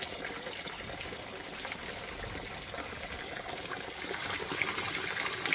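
A thin stream of spring water pouring from a leaf spout into a plastic container, filling it with a steady splashing trickle that grows somewhat louder over the last two seconds.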